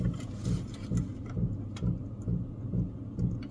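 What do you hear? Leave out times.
Soldering a replacement electrolytic capacitor onto a TV circuit board: faint light clicks and taps from the iron, the solder reel and the component leads.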